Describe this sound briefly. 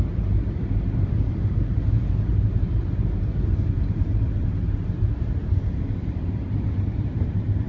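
Road noise heard from inside a moving vehicle's cabin: a steady low rumble of engine and tyres.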